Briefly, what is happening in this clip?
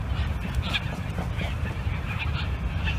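Seabirds calling in the distance: many short overlapping calls.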